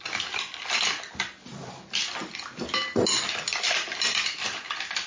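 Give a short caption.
Cutlery and mussel shells clinking and scraping against plates and bowls in irregular clicks.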